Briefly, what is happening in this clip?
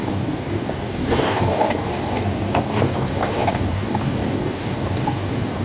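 Small boat engine running steadily with a low hum.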